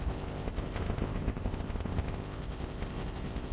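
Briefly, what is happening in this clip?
Bell UH-1 Huey helicopter in flight, heard from aboard: its turbine engine and rotor running steadily, with wind buffeting the microphone.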